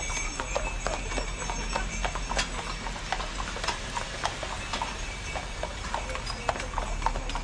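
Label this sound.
horse hooves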